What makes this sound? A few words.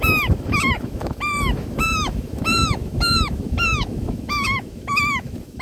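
roller chick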